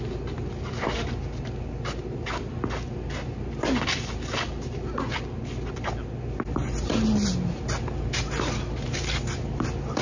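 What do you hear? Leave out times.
Tennis racquets striking the ball in a baseline rally on a clay court.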